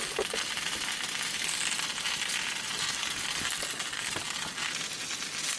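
Slices of marbled beef frying on an iron griddle plate: a steady sizzling hiss of rendering fat, dotted with small crackles and pops.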